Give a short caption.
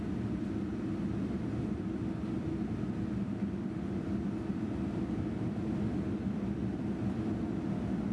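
Steady drone of engines and rushing air inside a Boeing 787-9's passenger cabin in the climb after take-off, a constant low rumble with a steady hum underneath.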